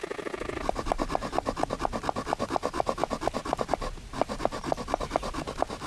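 A sharp stone flake scraping and sawing across the edge of a wooden bow-drill fire board, cutting the notch that lets oxygen reach the ember. It goes in quick, even strokes, about four a second, with a short pause about halfway through.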